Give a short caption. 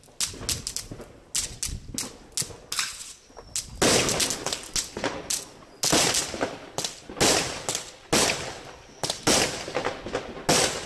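Aerial fireworks bursting.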